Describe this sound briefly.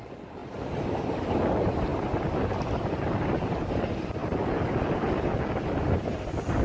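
A boat under way, its motor and water rushing past the hull mixed with wind buffeting the microphone.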